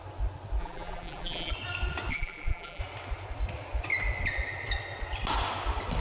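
Badminton rally: court shoes squeaking briefly and repeatedly on the court mat, with sharp racket strikes on the shuttlecock in between, the loudest strike coming near the end.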